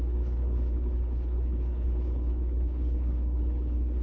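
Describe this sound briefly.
Loader's diesel engine running steadily at a constant pitch, heard from inside the cab while it spreads crushed concrete.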